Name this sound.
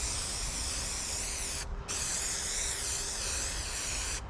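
spray can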